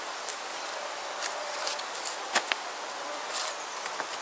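Wattle weaving: thin green wooden rods rubbing and clicking against each other and the upright stakes as they are pushed into the weave. A few faint rustles and clicks, the sharpest about two and a half seconds in.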